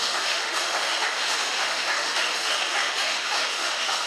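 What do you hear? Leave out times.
Audience applauding.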